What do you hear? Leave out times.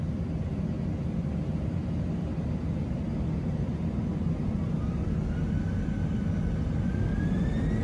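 Airbus A319 jet engines heard from inside the passenger cabin: a steady low rumble while the aircraft taxis onto the runway.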